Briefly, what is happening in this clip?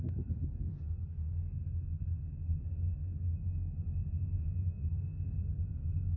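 Low rumble of a car driving slowly, heard from inside the cabin.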